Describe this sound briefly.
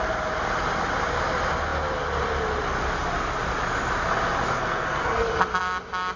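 Tractor engines running steadily as tractors, a Zetor among them, drive past one after another on a gravel road.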